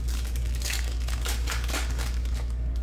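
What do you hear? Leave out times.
A sealed trading-card hobby box being unwrapped and opened, and its packs handled: crinkling and tearing wrapper plastic, with cardboard rustles and small clicks coming in irregular bursts. A steady low hum runs underneath.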